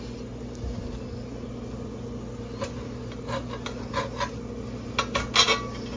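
Knife cutting through a skillet of cornbread, with scattered short clicks and scrapes of the blade against the metal pan, most of them in the second half.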